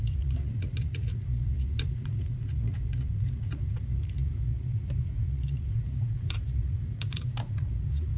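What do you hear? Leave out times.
Scattered small clicks and ticks of a Phillips screwdriver on the tiny shield screws of an iPod Touch 6th generation, the screws coming out and being set down, over a steady low hum.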